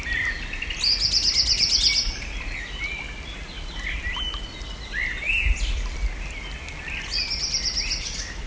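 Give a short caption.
Several wild birds singing and calling in short chirps, with two brief, very high trills, over a steady low rumble.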